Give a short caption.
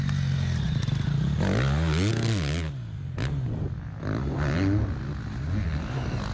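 Off-road dirt bikes riding past one after another, their engines revving up and falling back repeatedly as the riders accelerate and shift.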